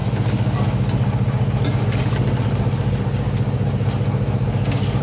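A steady low machine hum with a fast even pulse, over hot oil sizzling in a kadhai and a few light clinks of a wire skimmer and fork against the pan as fried pakoras are lifted out.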